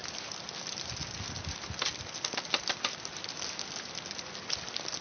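A manure fork scraping over the ground and scooping horse droppings into a plastic bucket, with a cluster of sharp scrapes and knocks about two to three seconds in, over a steady crackling hiss.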